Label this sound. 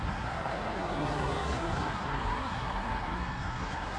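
traffic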